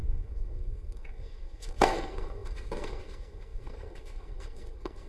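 Tennis ball struck by racket strings during a rally: a few sharp pops, the loudest about one and a half seconds in, with fainter hits or bounces about a second and three seconds later.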